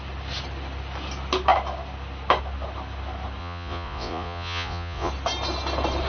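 Sharp knocks and clatters of a metal snake hook and a plastic jar against a concrete floor, as a cobra is steered into the jar, with a short spell of scraping and rustling near the end.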